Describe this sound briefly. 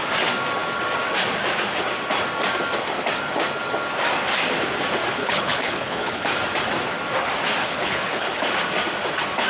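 Freight train hauled by a JR Freight Class EF210 locomotive moving through the yard, its wagon wheels rumbling on the rails.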